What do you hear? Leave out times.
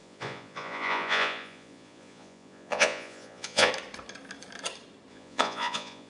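Metal clinks and scrapes from a router table's height-adjustment crank being fitted through the table plate and turned to raise the router bit.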